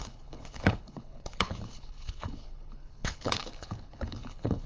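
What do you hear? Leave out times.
Reformed gym chalk crumbled and crushed by hand over a pile of broken chalk: continuous gritty crunching with frequent sharp cracks, and a few dull thuds as chunks drop onto the pile.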